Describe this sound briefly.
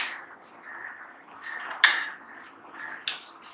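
Open 2.5-inch laptop hard drive, cover off: about eight sharp metallic clicks at irregular intervals from the read/write head actuator arm, over a faint steady hum from the spinning platter.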